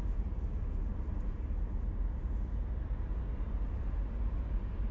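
A car driving along at a steady speed, heard from inside the cabin as a steady low rumble of road and engine noise.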